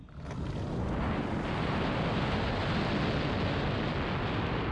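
Loud wind buffeting on the onboard camera microphone of an electric go-kart accelerating hard. It builds about half a second in and eases off near the end.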